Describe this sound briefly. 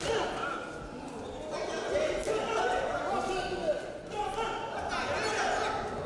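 Men's voices calling out in a large echoing hall during a boxing bout.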